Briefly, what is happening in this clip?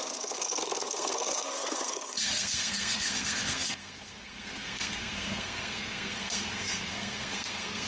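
Power drill with a right-angle head and sanding drum sanding inside a fiberglass boat hull. It runs in stretches that change abruptly.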